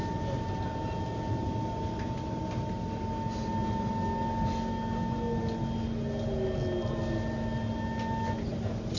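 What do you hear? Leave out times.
Interior of a Singapore MRT train braking into a station.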